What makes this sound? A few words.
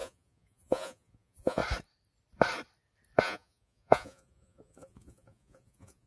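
knife chopping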